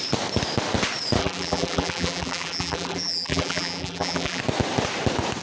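Fireworks and firecrackers going off in a dense, irregular string of sharp bangs, with short high whistles cutting in about eight times.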